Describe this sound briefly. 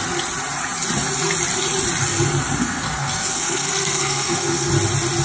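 Bathroom sink tap running steadily while a face is rinsed under it.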